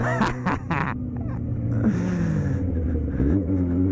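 Yamaha XJ6 motorcycle's inline-four engine heard on board while riding, running at a steady pitch, dropping as the throttle closes about halfway through, then climbing again near the end. A short laugh is heard over it at the start.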